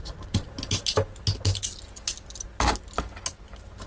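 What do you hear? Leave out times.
A knife shaving a bamboo stick in short strokes, heard as irregular sharp clicks and scrapes.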